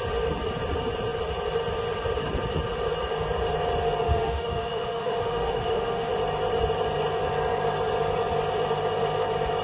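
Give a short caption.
Harris micro-hydro turbine and its alternator running with a steady hum.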